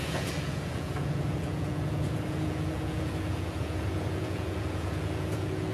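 Bus running on a wet road, heard inside the cabin: a steady low engine drone with tyre hiss, and a steady hum that joins about two and a half seconds in.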